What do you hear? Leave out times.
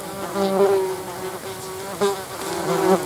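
German wasps buzzing in flight close by, a wingbeat drone that swells and fades as they come and go, with a few soft clicks.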